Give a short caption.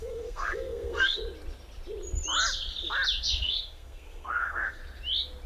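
A busy mix of bird calls: many short, sharp chirps and higher whistled notes.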